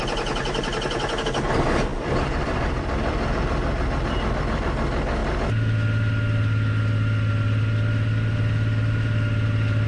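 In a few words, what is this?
tractor engine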